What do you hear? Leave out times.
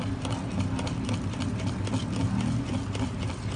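Wire whisk stirring flour into egg, sugar and oil in a ceramic dish: quick, irregular light clicks and scrapes of the wires against the dish, over a steady low hum.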